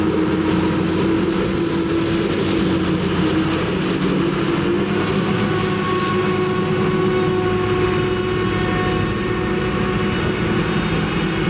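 Claas Jaguar 970 forage harvester chopping maize with an Orbis 750 header, alongside a Case IH tractor pulling the silage trailer; the engines run steadily under load. A steady higher-pitched whine joins the hum about four and a half seconds in.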